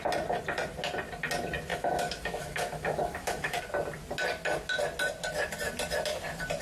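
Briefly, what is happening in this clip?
Stir-frying in a wok: a metal spatula scrapes and clatters against the pan in quick strokes over sizzling oil.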